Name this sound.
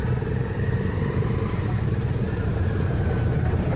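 engine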